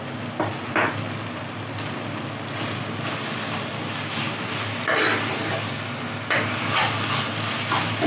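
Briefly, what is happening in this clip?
Metal spoon stirring thotakura (amaranth leaves) in a metal pot, clinking and scraping against the pot.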